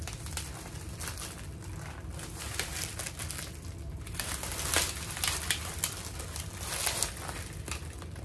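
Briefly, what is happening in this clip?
Plastic wrapper of a bag of sandwich cookies crinkling as it is handled and turned over.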